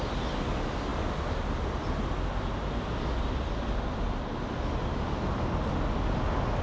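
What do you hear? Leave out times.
Traffic and road noise from a car driving through city streets.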